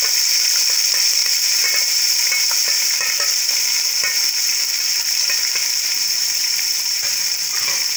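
Tomatoes, green chillies and ginger sizzling steadily in hot oil with fried onions in a cooking pot, with the spoon clicking now and then as it stirs.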